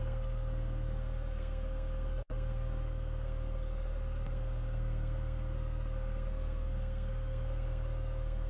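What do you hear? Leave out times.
John Deere 120 excavator's diesel engine running steadily while digging, with a few faint knocks.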